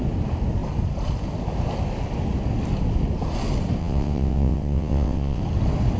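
Wind buffeting the microphone over water rushing along the hull of a Tartan 37 sailboat sailing close-hauled through ocean swells, with a brief louder hiss a little past halfway.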